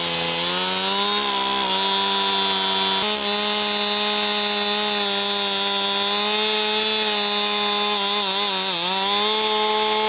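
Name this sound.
chainsaw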